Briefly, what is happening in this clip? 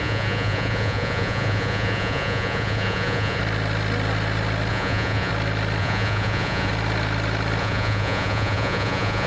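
Engine of an unmanned (autonomous) riding rice transplanter running steadily, a constant low drone.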